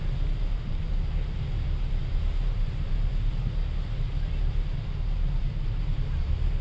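Wind buffeting the microphone: a loud, low rumble that rises and falls unevenly, with a thinner hiss above it.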